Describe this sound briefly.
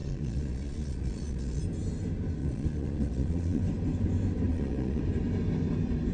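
Freight cars of a CSX manifest train, tank cars and covered hoppers, rolling past on the rails in a steady rumble.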